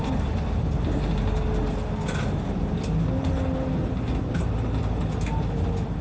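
Route bus running, heard from inside the cabin: a steady low engine and drivetrain rumble with a faint whine that drifts slightly in pitch, and a few light clicks or rattles.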